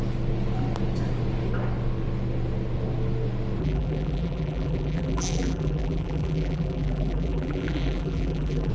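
Steady low machine hum made of several constant tones, like a running fan or motor, with a few faint clicks and light knocks over it.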